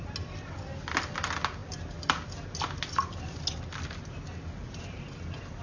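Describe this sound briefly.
Quaker parrot bathing in its water dish.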